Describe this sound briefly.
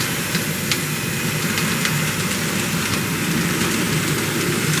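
N-scale model train running on Kato track, with the low hum of the running gear and faint clicking of wheels over the rail joints.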